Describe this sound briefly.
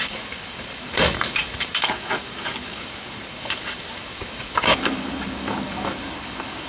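X-Acto blade scoring level marks into a steel oil dipstick along a metal straight edge: a series of short scraping strokes, with sharp clicks and taps scattered between them.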